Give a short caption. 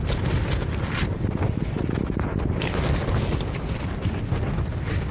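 Strong wind buffeting a tent, heard from inside.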